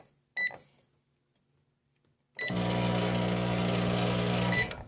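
Microwave oven's keypad beeps twice, then its high-voltage transformer switches on with a click and gives a loud, steady grumbling hum for about two seconds before clicking off. The hum comes from the transformer pulling a very heavy load through a shorted high-voltage capacitor.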